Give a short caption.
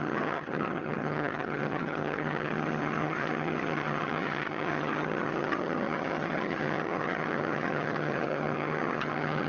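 Skateboard wheels rolling over rough asphalt in a steady gritty noise, broken by a few sharp clacks of the board popping and landing tricks.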